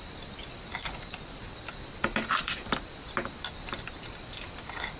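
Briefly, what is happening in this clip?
Scattered light clicks and taps of a screwdriver and wires being handled inside an inverter's metal case.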